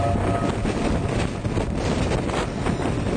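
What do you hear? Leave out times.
Outdoor warning siren sounding a steady tone, warning of the tornadic storm, over gusty wind noise on the microphone.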